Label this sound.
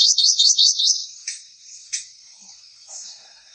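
white-eye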